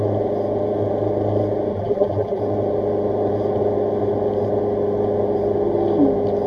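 Steady hum of a car driving at highway speed, its engine and road noise heard inside the cabin through the dashcam's microphone.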